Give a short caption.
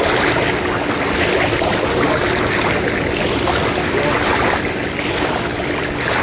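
Steady ambient noise of wind and lake water, with no single distinct event.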